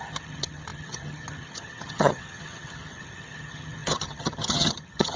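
Small perfume atomizer bottle being handled with faint clicks, then sprayed once about four and a half seconds in with a short hiss, followed by two more brief hissy sounds near the end.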